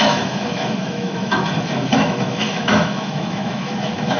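A utensil stirring and scraping the bottom of a saucepan, knocking against the pan about five times, over the steady sizzle of vinegar boiling down. The pan is being deglazed, the stirring loosening the browned bits stuck to its bottom.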